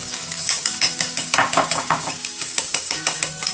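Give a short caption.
A fork whisking a beaten egg with scallions in a small bowl.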